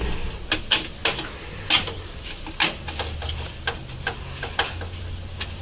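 Irregular sharp metallic clicks and ticks, more of them in the first three seconds, as a hand screwdriver turns a motherboard screw into a standoff in a metal PC case.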